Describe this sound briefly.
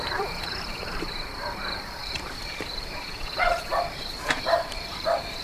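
Night ambience of crickets chirping steadily.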